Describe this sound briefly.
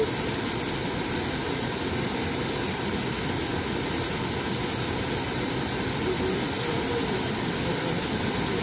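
Waterfall: water pouring onto rocks with a steady, unbroken rushing noise.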